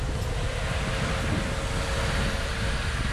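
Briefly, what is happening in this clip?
Wind buffeting the microphone over a steady low rumble of road noise, as heard from a camera on the move.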